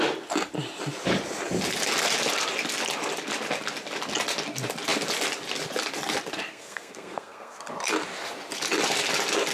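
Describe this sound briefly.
Chips being bitten and chewed close to the microphone: a run of crunchy, crackling bites and chewing.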